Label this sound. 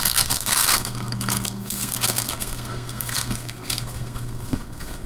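foil wrapper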